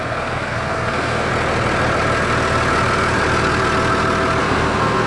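Tractor diesel engine idling steadily.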